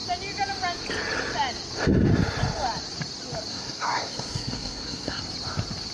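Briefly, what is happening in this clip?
Hoofbeats of a loose horse trotting and cantering on grass.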